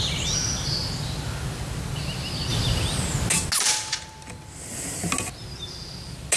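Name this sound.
air rifle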